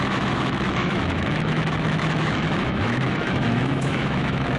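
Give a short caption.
Supermotard motorcycle engine running at speed, its revs rising and falling through the bends, under heavy wind rush on the microphone.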